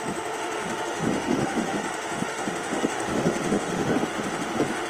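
Vertical milling machine running, its end mill cutting a keyway into a Tecumseh engine crankshaft under the power table feed: a steady machining noise with a fast, even chatter.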